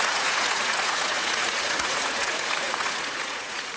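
Studio audience applauding after a punchline, the clapping slowly dying down toward the end.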